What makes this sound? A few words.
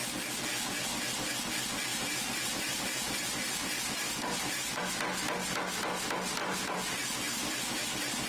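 power hammer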